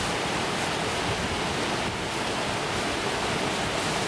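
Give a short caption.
Steady rush of flowing water, an even hiss that does not change or break.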